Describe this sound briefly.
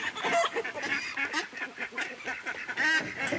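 Domestic poultry calling over and over in short, pitched calls.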